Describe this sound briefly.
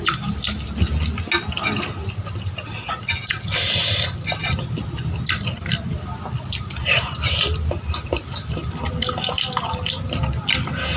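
Fingers kneading boiled rice with runny dal on a steel plate, making wet, clicky squelching, with eating sounds between.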